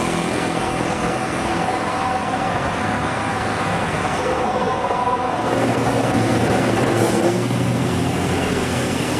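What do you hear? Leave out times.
Heavy trucks' diesel engines running steadily.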